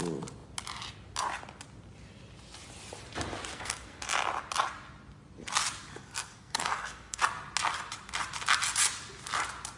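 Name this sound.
dog paws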